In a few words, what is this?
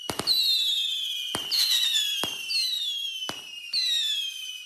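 firework rocket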